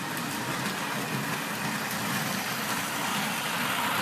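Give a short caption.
1960s VB HO-scale model train, an electric locomotive pulling coaches, running on sectional track with the steady sound of wheels rolling on the rails. It grows louder as the train passes close by.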